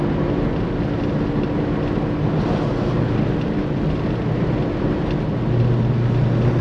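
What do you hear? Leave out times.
Moskvich-403's M-412 four-cylinder engine, running on a newly fitted Weber carburetor, pulling steadily at highway speed, heard from inside the cabin over road and wind noise.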